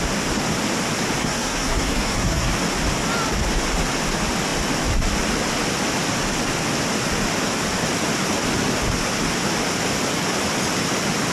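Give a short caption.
Steady rushing of creek water flowing below.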